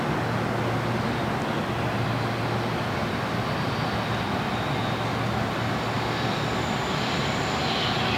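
Steady rumble and hiss of city background noise, with a faint high tone from about six to eight seconds in.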